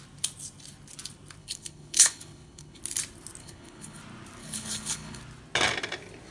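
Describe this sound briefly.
A kitchen knife scraping and clicking as garlic cloves are peeled by hand, with peeled cloves dropped into a ceramic bowl giving light clinks.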